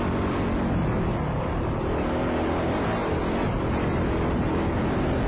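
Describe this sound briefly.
Dirt bike engine running under way, its pitch rising and falling with the throttle, heard loud through a helmet camera with tyre and wind noise mixed in.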